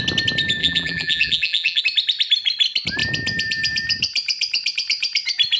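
Cobalt-blue lovebird chattering in a long unbroken run of rapid high chirps, about ten a second. A separate steady whistle-like tone with a low rush under it comes in three times, about three seconds apart.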